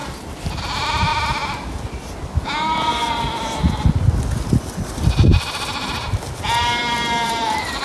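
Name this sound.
sheep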